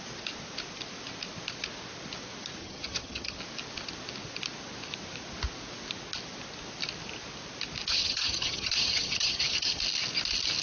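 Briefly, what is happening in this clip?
Small plastic 6 mm BBs clicking as they are tipped from a bag into the top of an airsoft M4 magazine.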